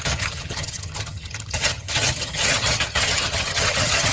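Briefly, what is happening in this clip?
Plastic wrap and plastic bags crinkling and rustling continuously as gloved hands roll and wrap a log of minced pork mixture, with many small crackles.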